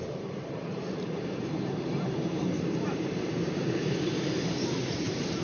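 ER9M electric multiple unit pulling into the platform: a steady rumble of wheels on rails that grows louder as the carriages come alongside.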